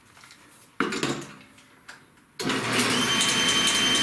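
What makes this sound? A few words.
table saw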